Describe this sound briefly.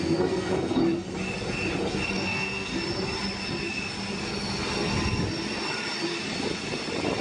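Queensland Rail NGR electric multiple unit running past close by as it pulls out, with a loud, steady rumble of wheels and running gear.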